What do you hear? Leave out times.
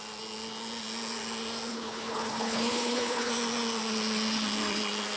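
OS 21XM 3.5cc two-stroke glow (nitro) outboard engine running on the bench just after starting, a high buzzing note whose pitch rises and falls as the throttle is worked.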